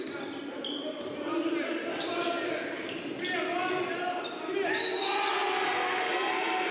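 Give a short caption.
A basketball bouncing on a hardwood gym floor during play, mixed with voices in a large, echoing gym.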